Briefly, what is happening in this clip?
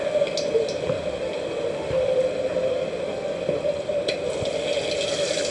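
Battered eggs deep-frying in hot oil in a metal pan: steady sizzling.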